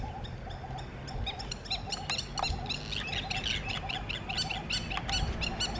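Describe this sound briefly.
Wild birds calling.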